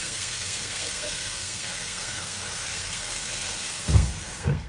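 Bathroom sink tap running in a steady stream as toothbrushes are wetted under it. Two low knocks come near the end, and then the water stops.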